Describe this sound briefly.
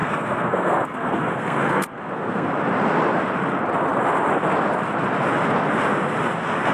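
Steady rush of wind noise on a helmet-mounted camera's microphone, mixed with trail rumble, during a fast mountain-bike descent on a dry dirt trail.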